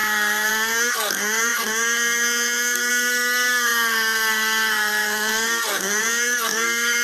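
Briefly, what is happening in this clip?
Large Stihl two-stroke chainsaw running at high revs while ripping lengthwise through a log in freehand milling.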